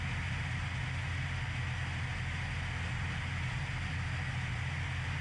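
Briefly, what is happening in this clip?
Cessna Hawk XP II's Continental IO-360 six-cylinder engine and propeller droning steadily in level flight, with wind rushing over the outside-mounted microphone.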